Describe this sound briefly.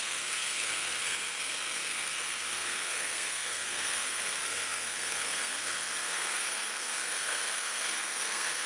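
NACHI starting drill cutting a V-groove along the edge of a metal block on a machining centre: a steady, high-pitched hissing cutting noise that does not let up.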